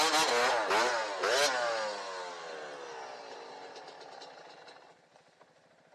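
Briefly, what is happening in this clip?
Dirt bike engine revved hard, its pitch swinging up and down over and over as the bike is worked out of a rut.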